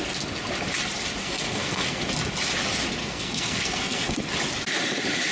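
Steady wind and water noise around a moored sailing yacht, with a few faint knocks. About four and a half seconds in, wind on the microphone grows louder and hissier.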